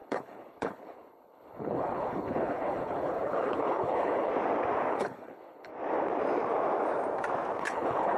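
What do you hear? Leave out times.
Gunfire from a .300 Blackout AR-15 carbine.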